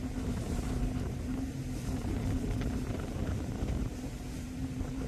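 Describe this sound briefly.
A small motorboat's engine running steadily as the boat crosses choppy water, with wind buffeting the microphone.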